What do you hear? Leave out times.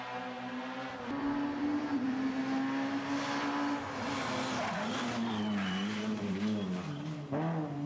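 Peugeot 106 rally car's four-cylinder engine revving hard, its pitch climbing and dropping repeatedly through gear changes and corners, with tyres squealing at times. The sound breaks off abruptly a few times where different passes are cut together.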